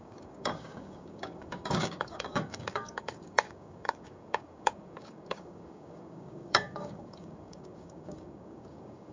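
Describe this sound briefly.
Metal camp cookware being handled: scattered light clinks, knocks and clatters of the pot and its holder.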